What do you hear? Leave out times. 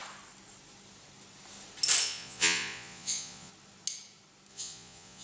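Glass tubing being scored with a glass-cutting knife and snapped off to shorten the arms of a glass T-piece.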